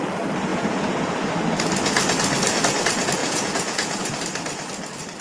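Domestic sewing machine running at speed, its needle and feed clattering rapidly as it stitches an overlock-style edge on a regular machine. The clatter grows louder and sharper about one and a half seconds in, then fades away near the end.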